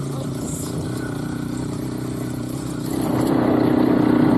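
Motorbike engine running on the move, then getting louder about three seconds in as it pulls harder.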